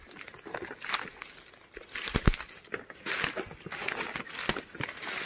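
Footsteps through dry leaf litter and undergrowth, leaves rustling and twigs crackling in irregular steps, with a few sharper snaps.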